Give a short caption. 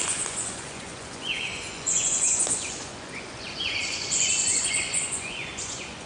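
Forest birdsong.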